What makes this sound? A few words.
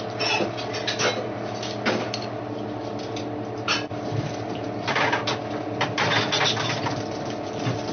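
metal parts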